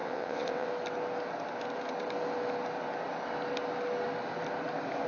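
A steady mechanical hum with a constant mid-pitched tone, and a few faint ticks scattered through it.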